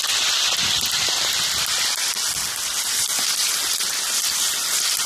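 Burgers frying in grease in a cast iron frying pan: a steady sizzle with irregular sharp pops and crackles.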